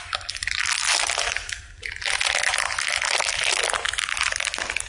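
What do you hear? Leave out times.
Irregular crunching and crackling noise in three stretches.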